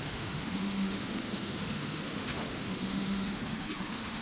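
Large-scale model train running on the layout track: a steady rolling noise with a hum that comes and goes, and a faint click about two and a half seconds in and another near the end.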